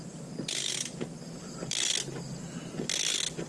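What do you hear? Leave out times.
Ratchet wrench on an extension loosening T30 Torx screws in an aluminium transmission case.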